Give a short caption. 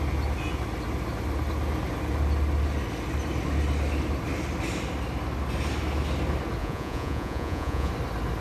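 Heavy diesel engine of a concrete mixer truck running steadily, the sound deep and heavy in the low bass.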